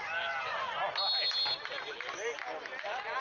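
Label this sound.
whistle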